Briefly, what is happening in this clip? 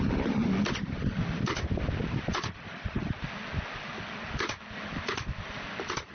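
Pneumatic nail gun firing nails into wooden door moulding.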